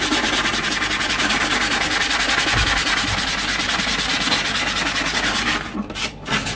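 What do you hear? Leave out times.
Scrubbing brush scrubbing a wet plastic PC front panel.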